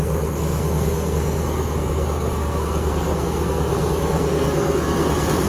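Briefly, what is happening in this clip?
Passenger train pulling out of a station.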